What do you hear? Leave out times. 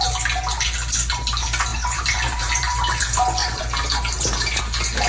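Water trickling and dripping steadily, with many small plinks and drops.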